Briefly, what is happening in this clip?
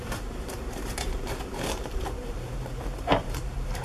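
Light scattered clicks and rustling as fabric and bias binding are handled and positioned at a sewing machine.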